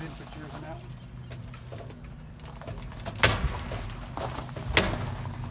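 Two sharp clacks about a second and a half apart, as hot-stick-mounted meter probes are set against the elbow connectors in a pad-mounted cabinet, over a steady low electrical hum.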